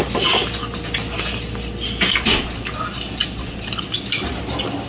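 Scattered light clicks and taps of tableware and food containers during a meal, with one sharper knock about two and a half seconds in.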